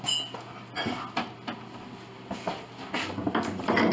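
Scattered knocks and clicks of the wooden and metal parts of an old upright piano being handled during disassembly, with a brief squeak just after the start. The loudest part is a dense cluster of rubbing and knocking near the end.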